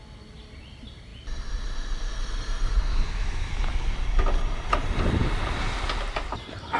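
Butter sizzling in a small square aluminium pan over a portable gas camp stove, with the low rush of the burner flame underneath. It starts abruptly about a second in, with a few light clicks of the pan near the end.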